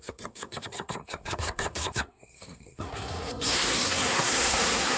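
Kitchen knife chopping an onion on a wooden board, a quick run of sharp strokes for about two seconds. After a short pause, hot oil in a steel wok starts sizzling steadily as green chillies and leaves fry, growing louder about half a second later.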